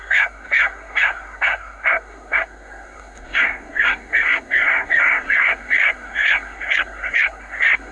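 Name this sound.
bird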